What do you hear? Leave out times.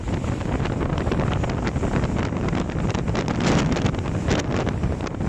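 Strong wind buffeting the microphone, over the rush of water streaming along the hull of a Grand Soleil 39 sailboat under sail. It goes in uneven gusts throughout.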